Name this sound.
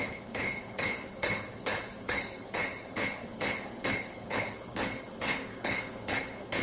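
hammer on anvil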